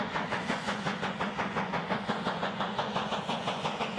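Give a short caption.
A GWR Manor class 4-6-0 steam locomotive working hard with rapid, even exhaust beats, its sound sweeping down as the engine and its coaches pass.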